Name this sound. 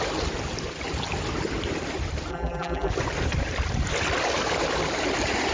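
water waves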